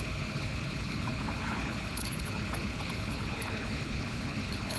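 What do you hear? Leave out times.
Steady low background hum with a few faint light metallic clicks as a small steel washer and bolt are handled.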